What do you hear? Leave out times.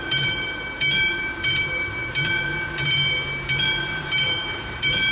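Level-crossing bell of the classic type ringing in regular, evenly spaced strokes.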